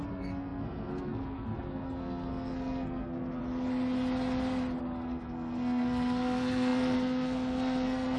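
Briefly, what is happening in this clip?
Single-turbo BMW race car engine heard onboard at speed on track.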